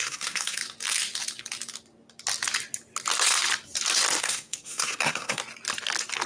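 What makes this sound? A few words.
card pack wrapper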